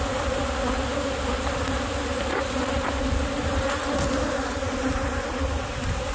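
Honey bees buzzing in a dense cloud around opened hives, a steady drone of many wings, with a couple of light knocks a little under halfway through.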